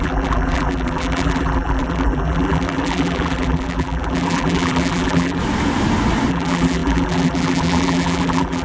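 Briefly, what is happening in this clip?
Heavy rain falling on a flooded street, with cars and vans driving through the standing water, their engines and tyres splashing.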